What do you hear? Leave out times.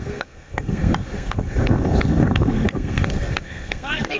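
Wind buffeting the camera microphone in a low rumble.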